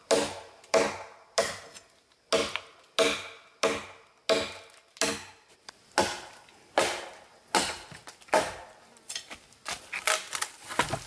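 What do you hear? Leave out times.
A blade chopping on wood.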